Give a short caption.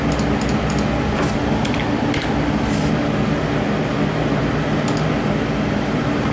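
Scattered taps on a computer keyboard, a few keys at a time with pauses between, over a steady low hum.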